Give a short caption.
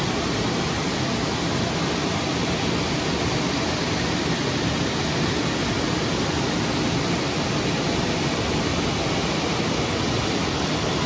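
Istobal M'Start rollover car wash dryer blowers running, a loud, steady rush of air from the top dryer nozzle lowered over the car's bonnet during the drying pass.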